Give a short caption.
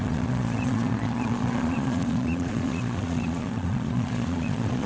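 Jet airliner engines under heavy wind noise on the microphone. First comes the steady rumble of a Boeing 737-800 landing.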